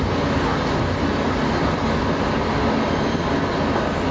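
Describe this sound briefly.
Fukui Railway 610-series high-floor tram running on street track, heard from inside the driver's cab: a steady rumble of motors and wheels on the rails.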